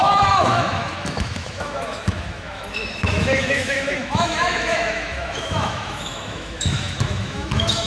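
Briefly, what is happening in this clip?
Basketball bouncing on a hardwood gym floor as players dribble during a game, with repeated thuds throughout. Indistinct calls from players and spectators ring out several times in the large hall.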